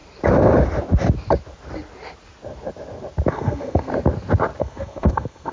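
Handling noise on a phone's microphone as it is moved about: irregular dull thumps and rubbing, with a brief scuffing noise about half a second in and a sharp knock about five seconds in.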